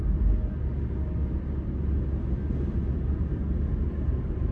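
Car driving along a road: a steady low rumble of tyre, engine and wind noise with no sudden events.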